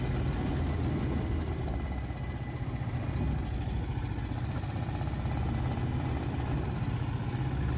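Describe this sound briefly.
The engine of a 1980s Argo 8x8 amphibious ATV running steadily under way, heard close over the open engine bay.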